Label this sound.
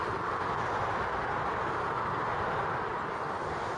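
traffic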